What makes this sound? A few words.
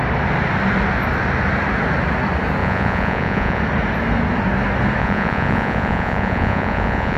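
traffic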